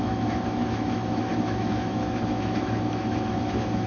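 Steady low hum and hiss with a faint constant whine and no distinct events: room tone.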